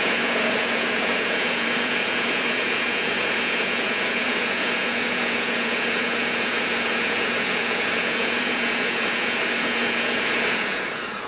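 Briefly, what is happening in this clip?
Countertop blender running steadily, puréeing chunks of ginger, garlic and greens with juice into a green marinade.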